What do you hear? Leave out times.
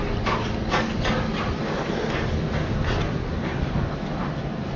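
Footsteps walking on pavement.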